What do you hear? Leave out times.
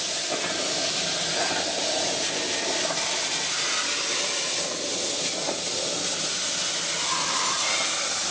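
Hypertherm air plasma cutter on a CNC table cutting steel plate.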